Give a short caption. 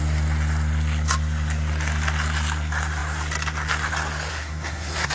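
Battery-powered MBW Screed Demon power screed running, its vibrating screed board striking off wet concrete with a steady, quiet low hum. A few light scrapes and clicks of concrete rakes working the mix sound over it.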